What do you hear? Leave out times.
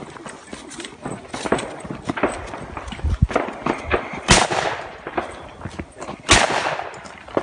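Gunshots.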